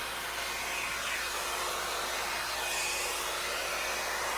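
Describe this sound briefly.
Conair InfinitiPro all-in-one dryer brush blowing steadily on its low setting while brushing through hair.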